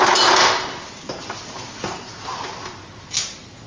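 Steel tape measure's blade sliding, a short rattling slide within the first second, followed by faint handling noises and a brief hiss-like scrape near the end.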